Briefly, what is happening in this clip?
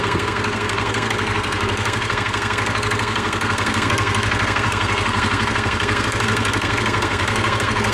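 Honda CBR125R's single-cylinder four-stroke engine idling steadily, heard up close at the cylinder head, while its spark plug lead arcs at the plug cap. The owner takes this leaking spark as the cause of the engine's abnormal rattling, ticking noise.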